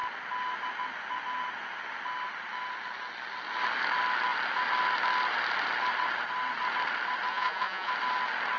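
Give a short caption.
Morse code received on a portable shortwave radio tuned to 5800 kHz in the 49-metre band: one beep tone keyed on and off in dots and dashes, over a constant hiss of static from the radio's speaker.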